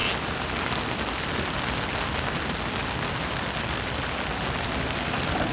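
Steady rain falling on wet pavement and gravel, an even hiss.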